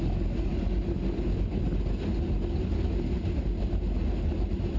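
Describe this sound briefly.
Twin MerCruiser HP500 big-block gas V8 boat engines running at a steady speed, heard close up through the open engine hatch.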